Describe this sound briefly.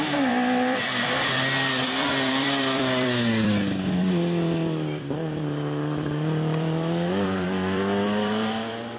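Hatchback slalom race car's engine revving hard and dropping again and again as it accelerates and brakes through cone chicanes.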